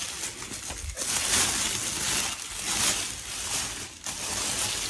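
Clear plastic bag crinkling and rustling on and off as it is handled around a wrapped figurine.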